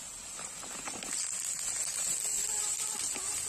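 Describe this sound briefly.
Hot oil sizzling in an iron wok over a wood fire.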